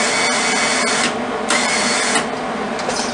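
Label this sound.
wire feed motor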